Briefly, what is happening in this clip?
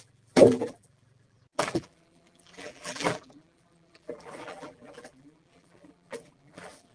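Irregular knocks and thuds, about half a dozen of them loud, with scraping and rustling between them.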